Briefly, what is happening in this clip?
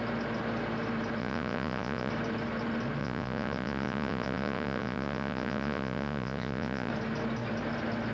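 Race truck's engine idling steadily, heard from inside its cab, with no revving.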